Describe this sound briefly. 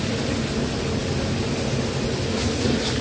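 Stir-frying in a wok: food sizzling over a steady hum, with occasional sharp clanks of a utensil against the pan.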